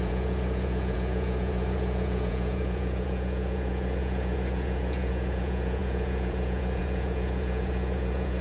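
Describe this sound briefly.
Four-cylinder gasoline engine of a 1956 Ferguson TO35 tractor idling steadily, close up.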